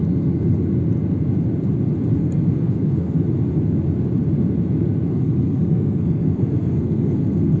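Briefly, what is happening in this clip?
Jet airliner's engines at takeoff power heard from inside the cabin, a loud steady low rumble through the takeoff roll and climb-out.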